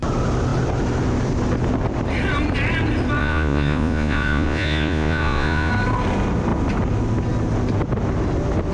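A bass boat's outboard motor running at speed, with heavy wind noise on the microphone. It cuts in suddenly, less than half a second in, and then runs loud and steady.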